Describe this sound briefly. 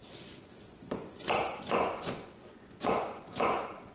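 Kitchen knife chopping vegetables on a cutting board, in irregular strokes.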